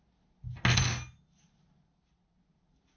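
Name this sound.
metal tools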